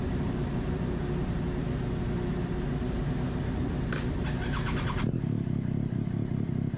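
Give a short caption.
Sport motorcycle engine idling, heard from close behind the rider.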